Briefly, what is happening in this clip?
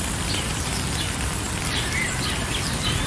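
Steady rain with birds chirping now and then in short calls.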